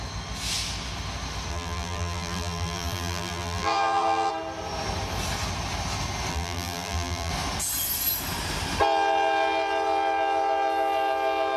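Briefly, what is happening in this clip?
CSX diesel freight locomotive's air horn sounding a chord of several notes in the pattern long, long, short, long, the standard grade-crossing signal. The low rumble of the locomotives and cars running past fills the gaps, loudest between the third and fourth blasts.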